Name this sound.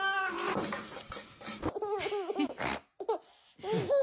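cat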